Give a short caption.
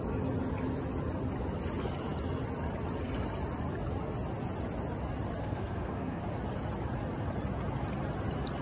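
Steady rush of shallow river current flowing past the microphone.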